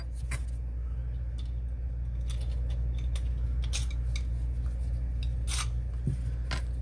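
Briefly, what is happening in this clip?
Small parts of a sink pop-up drain assembly clicking and clinking as they are handled and fitted, scattered knocks over a steady low hum.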